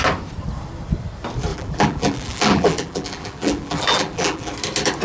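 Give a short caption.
A flat steel blade scraping and prying at a rusted strip on the bare sheet-metal top of a 1963 Ford Thunderbird door, giving irregular metallic scrapes and clicks, a few with a brief ring.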